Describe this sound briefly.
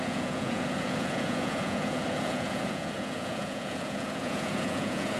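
John Deere S780 combine running under load while cutting wheat with its draper head: a loud, steady drone of engine and threshing machinery.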